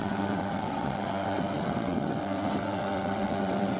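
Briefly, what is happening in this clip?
Valtra N123 tractor running steadily under load while a side-mounted Kuhn GMD 310 disc mower cuts alfalfa: a constant engine hum with a steady machine whir over it.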